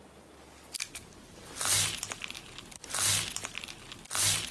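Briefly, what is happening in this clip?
Hands pressing, poking and kneading slime.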